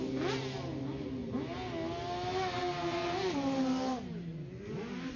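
Sport motorcycles revving as they ride slowly past one after another. Their engine notes overlap and rise and fall, with a quick rising rev right at the start.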